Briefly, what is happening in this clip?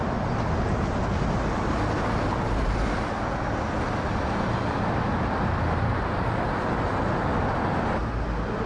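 Street traffic noise.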